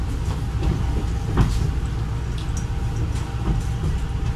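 Steady low rumble of a Philippine National Railways commuter train, heard from inside the carriage, with a single sharp knock about one and a half seconds in.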